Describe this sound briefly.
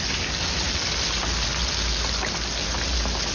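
Floured tilapia pieces deep-frying in hot oil: a steady sizzle with scattered sharp crackles and pops.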